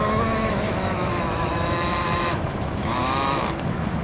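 Radio-controlled racing boat engine running with a high whine, its pitch wavering, dipping about two and a half seconds in and climbing again soon after as the throttle changes.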